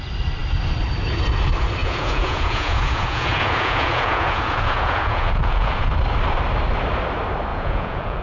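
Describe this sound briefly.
McDonnell Douglas MD-87's rear-mounted Pratt & Whitney JT8D turbofans on landing rollout: a falling whine just after touchdown.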